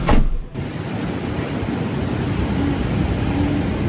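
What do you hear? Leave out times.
Steady rumble of wind on the microphone over vehicles running on the sand.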